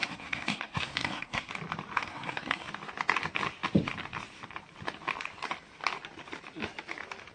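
A sheet of paper being folded and creased by hand into a small packet, crinkling with irregular small crackles.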